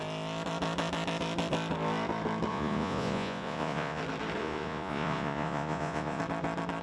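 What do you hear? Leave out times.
Holden Commodore engine held at high revs through a burnout, rear tyres spinning in thick smoke.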